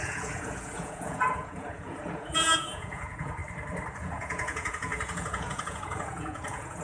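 Vehicle horn tooting twice, about a second apart: a short, faint toot, then a louder, slightly longer one. Under it runs steady street noise.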